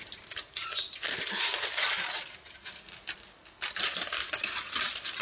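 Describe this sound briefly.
Aluminium foil crinkling and crackling in irregular bursts as it is handled and peeled off a foil-wrapped prop blade.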